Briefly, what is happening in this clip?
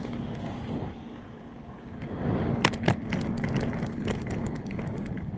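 Folding bicycle rolling along a rough, cracked road.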